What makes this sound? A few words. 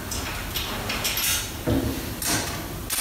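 nuts and bolts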